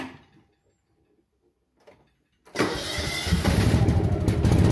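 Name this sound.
lawn tractor engine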